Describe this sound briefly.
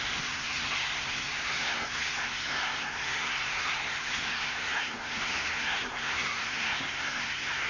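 Upholstery extraction machine running: a steady hiss of suction as the hand tool is drawn across a fabric sofa cushion, over a low motor hum.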